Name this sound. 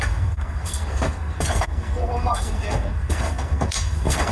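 trampoline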